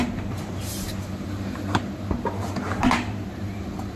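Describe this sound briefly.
Metal pencil tin and its card insert being handled and opened: scattered light clicks and taps at irregular intervals.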